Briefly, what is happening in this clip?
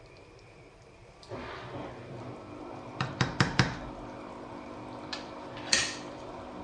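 Moringa leaves being worked into a simmering pot of soup on a gas stove: a steady hum and bubbling, with sharp clinks of a utensil against the pot.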